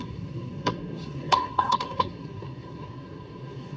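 Cooking pot and spoon clinking as the pot is taken off the camp stove's flame: a knock about a second in, then a quick run of sharp, ringing clinks, over a steady low hum.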